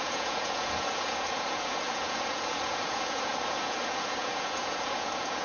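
A steady, very high-pitched chorus of insects chirring, swelling and easing now and then.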